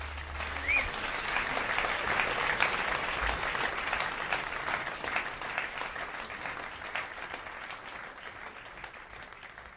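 Audience applauding. The clapping builds over the first two seconds, then slowly dies away.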